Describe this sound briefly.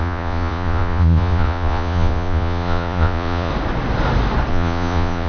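Steady rumble of road traffic with buses, mixed with a low wind rumble on the microphone.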